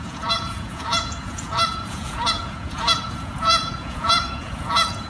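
Canada geese honking, a steady run of short calls repeating about every half second to second, over a low steady rumble.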